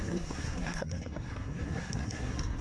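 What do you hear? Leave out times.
Electric mountain bike clattering over a rocky dirt trail, with frequent knocks and rattles as the wheels hit stones and bumps. A heavy rumble of wind and ground noise runs under it, along with a faint steady whine.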